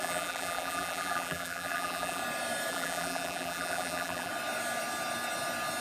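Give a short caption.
Handheld electric hot-air dryer running steadily, a blowing rush with a high motor whine, drying freshly applied chalk paste on a glass board.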